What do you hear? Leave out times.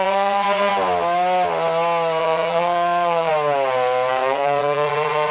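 Modified Stihl MS661 two-stroke chainsaw running at high revs while ripping a log lengthwise in a chainsaw mill.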